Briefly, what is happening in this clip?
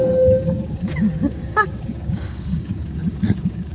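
Mantled howler monkeys calling in the canopy.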